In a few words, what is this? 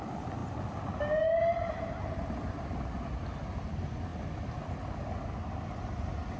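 church bell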